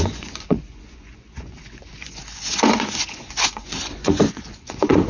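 Chunk of dry raw clay being scraped with a snap-off utility-knife blade and rubbed by a gloved hand: short, dry scraping and crumbling strokes, about six in all, with a pause early on.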